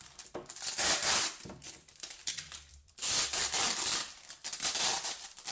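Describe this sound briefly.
Brown packing tape pulled off its roll in a run of short, loud screeching strips and wound around a plastic-bagged parcel, with the plastic bag crinkling between pulls.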